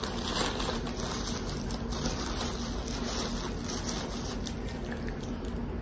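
Steady background room noise: an even hiss with a faint low hum underneath and no distinct events.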